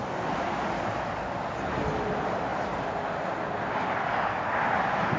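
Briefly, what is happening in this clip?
Motorway traffic going by at speed: lorries and cars passing one after another, their tyre and engine noise swelling and fading as each goes past, with wind buffeting the microphone.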